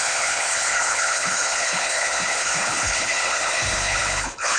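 Cordless drill with a 10 mm bit boring into a wooden broomstick lure blank. The motor whine dips slightly as the bit bites, then runs steadily. Near the end it stops for a moment and is briefly revved again.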